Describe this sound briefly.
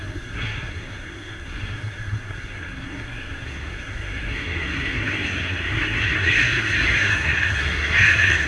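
Wind and road rush on a camera riding on a Honda CBR125 motorcycle under way.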